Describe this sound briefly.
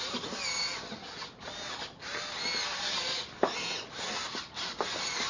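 High-torque servo motors and a geared stepper motor in a robotised Baby Born doll whirring as they drive its limbs and head. The whirring comes in stop-and-start runs separated by short pauses.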